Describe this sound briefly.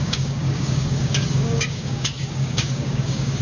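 Hokkien mee noodles frying in a charcoal-fired wok, sizzling as a metal spatula stirs and tosses them and now and then clacks sharply against the wok. A steady low hum runs underneath.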